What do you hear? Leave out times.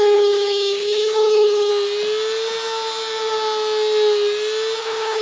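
Dremel rotary tool whining steadily as it carves wood-grain lines into a foam-mat shield, its pitch wavering slightly with the load.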